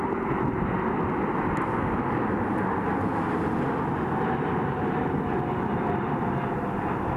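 Twin jet engines of a Boeing 787 Dreamliner at takeoff thrust: a loud, steady roar as the airliner lifts off and climbs away.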